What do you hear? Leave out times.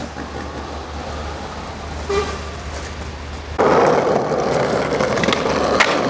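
Skateboard wheels rolling over rough pavement.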